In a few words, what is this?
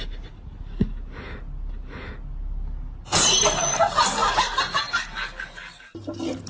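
water tap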